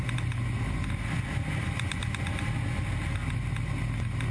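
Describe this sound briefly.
De Havilland Canada DHC-2 Beaver's Pratt & Whitney R-985 nine-cylinder radial engine and propeller droning steadily, heard from inside the cockpit during the descent to a water landing.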